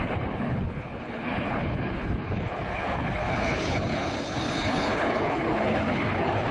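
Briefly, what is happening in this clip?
Four-engined Boeing 747-400F freighter climbing out after takeoff, its jet engines running at climb power: loud, steady jet noise.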